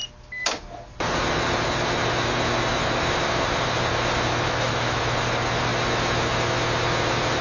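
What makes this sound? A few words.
machinery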